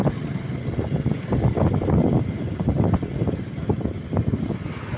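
Ride noise from a moving two-wheeler: wind rushing and buffeting over the microphone, with road and engine rumble underneath.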